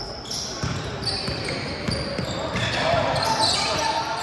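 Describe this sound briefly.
A basketball bouncing on a hardwood gym floor during live play, with players' and spectators' voices echoing through the large hall.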